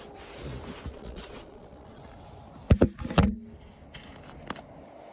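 Cooking utensils and a spice container being handled while spices are added to the pan: two sharp knocks about two and a half seconds in and a brief rustling shake near the end, then the sound cuts off suddenly.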